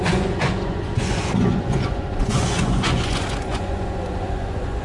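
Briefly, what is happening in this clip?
Filled plastic packaging bags crinkling and rustling as they are handled, with irregular sharp crackles and knocks.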